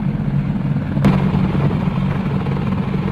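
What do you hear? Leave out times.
AH-64 Apache helicopter running on the ground and lifting off.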